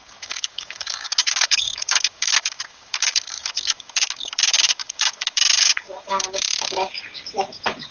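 Pen scratching lines along a steel square on a planed wooden door panel: a run of short, sharp scratchy strokes that stops about five and a half seconds in.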